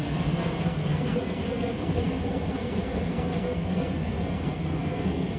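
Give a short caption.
Linear-motor subway train running through a tunnel, heard from the front car.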